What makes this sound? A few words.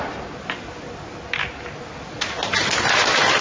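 applause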